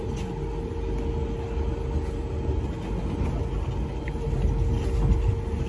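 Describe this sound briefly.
Monorail car running, heard from inside the cabin.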